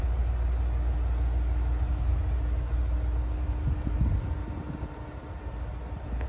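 ET122 diesel railcar's engine running, a steady low rumble with a faint hum over it; it drops off for a couple of seconds about five seconds in, then comes back up.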